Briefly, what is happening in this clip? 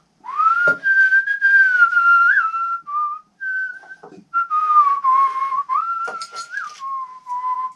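A man whistling a tune through his lips.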